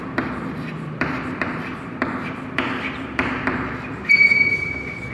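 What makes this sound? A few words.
chalk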